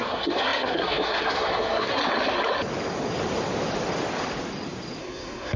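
Running water with a few faint clicks. It starts after a brief silence, drops quieter a little past the middle, and near the end a loud, low whale call breaks in.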